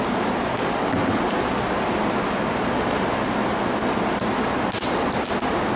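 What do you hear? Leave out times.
Small hard plastic model-kit parts clicking and tapping as they are handled and pushed together on a cutting mat: a few light ticks.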